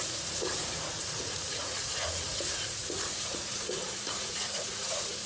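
Spiced onion-and-tomato masala sizzling steadily in ghee in a kadhai, while a wooden spatula stirs it and scrapes and knocks against the pan in short, irregular strokes.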